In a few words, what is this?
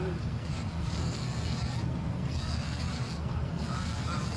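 fly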